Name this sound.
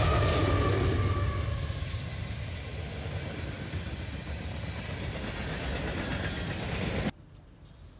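freight train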